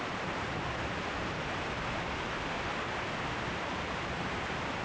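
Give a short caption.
Steady rain falling during a thunderstorm, an even hiss that holds at one level throughout.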